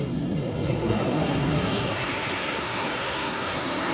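Boeing 737 jet airliner's engines running as it rolls along the runway just after landing: a steady, loud rushing noise.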